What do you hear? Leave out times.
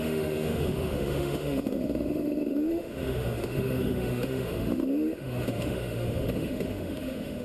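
2012 KTM 250 XC-W single-cylinder two-stroke engine being ridden on a dirt trail, its pitch rising and falling repeatedly with the throttle and gear changes.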